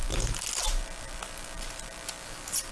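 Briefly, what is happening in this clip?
Baseball trading cards being handled and flipped through by gloved hands: scattered soft rustles, flicks and scrapes of card stock.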